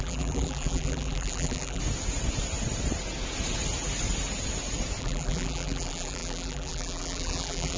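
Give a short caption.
Steady rushing noise of heavy rain and floodwater.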